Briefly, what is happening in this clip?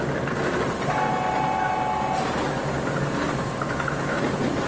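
Hokushin Line 7000-series electric train standing at an underground platform, its equipment giving a steady low hum under station reverberation.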